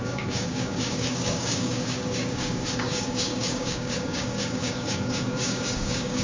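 Trigger spray bottle spritzing water onto a pork shoulder on a smoker grate: quick repeated hissing squirts, about three a second, with a short pause near the end, over a steady low hum.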